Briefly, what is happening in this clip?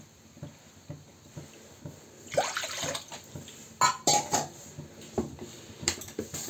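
Water poured from a metal cup into an empty metal kadhai, splashing onto the pan's bottom, in a few separate pours.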